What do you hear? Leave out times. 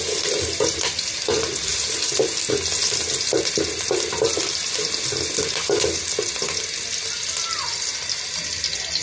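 Sliced onions sizzling in hot oil in an aluminium pot, being fried until lightly browned, with a wooden spatula scraping and knocking against the pot as they are stirred.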